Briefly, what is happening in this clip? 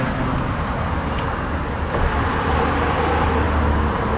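City street traffic, with cars passing and a steady low rumble.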